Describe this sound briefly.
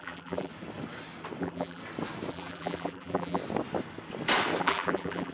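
Box-body Chevrolet Caprice rolling down off a car-hauler trailer.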